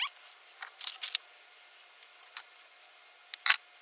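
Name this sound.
hand tools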